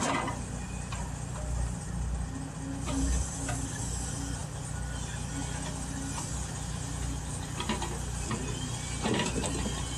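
Caterpillar 579D knuckleboom log loader running steadily as it swings its boom and grapple, with a few sharp knocks near the start and again about nine and a half seconds in.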